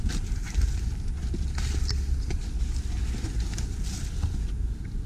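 Footsteps through snow-covered undergrowth, with twigs and brush crackling and snapping underfoot, one sharper snap about halfway through. A steady low rumble runs underneath.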